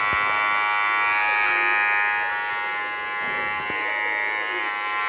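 WAER cordless rechargeable hair clipper running, its motor and blade giving a steady buzz.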